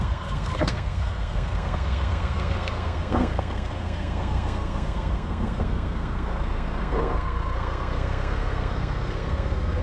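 Off-road jeep's engine running under load as it climbs a dirt track, a steady low rumble, with a few sharp knocks scattered through it.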